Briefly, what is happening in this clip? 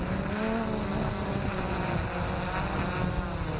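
Electric motors and propellers of a small radio-controlled aircraft, heard from its onboard camera.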